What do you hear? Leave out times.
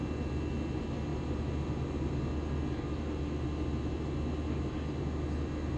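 Cabin noise of an Airbus A321 airliner in flight, heard inside the cabin: a steady, unchanging drone of the jet engines and rushing air, deepest at the low end, with a few faint steady whining tones above it.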